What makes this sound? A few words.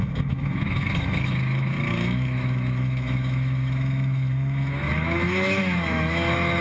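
jet ski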